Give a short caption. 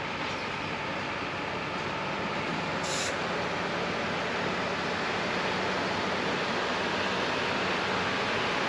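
Steady engine and running noise of a motor vehicle on the move, with a low hum under a rushing noise.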